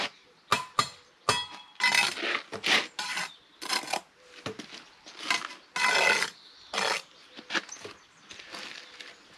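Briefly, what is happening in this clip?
A bricklayer's steel trowel working mortar and concrete blocks: irregular sharp knocks and clinks, some ringing briefly, between short scrapes.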